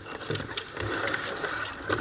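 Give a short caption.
Irregular knocks, slaps and scrapes as a large skate is hauled onto a plastic sit-on-top kayak, with water splashing against the hull.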